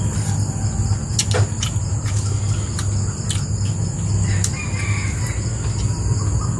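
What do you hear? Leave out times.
Outdoor rural ambience: a steady high insect drone with a few short bird calls and several light clicks.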